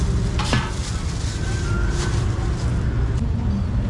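Busy street noise: a steady low engine and traffic rumble with a hiss over it, broken by a few short, sharp knocks.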